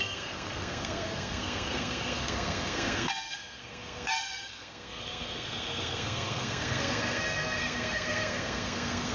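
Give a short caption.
Busy street ambience: road traffic running with horns honking on and off and people's voices.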